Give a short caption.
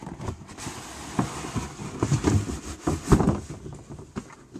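Handling noise: crinkling with a run of irregular clicks and knocks.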